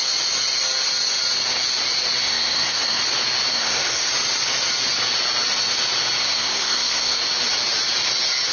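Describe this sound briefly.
Bosch PWS 750-115 angle grinder, a 750 W, 115 mm model, cutting through thick steel rebar with a metal-cutting disc. A steady high whine with continuous grinding of disc on steel.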